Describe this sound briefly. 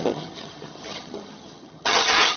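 Bread dough being handled by hand on a plastic-topped work table: soft rubbing.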